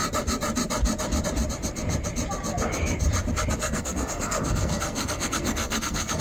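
Graphite pencil scratching across drawing paper in quick, even back-and-forth shading strokes, several a second.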